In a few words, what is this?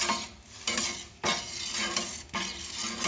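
bird, scraping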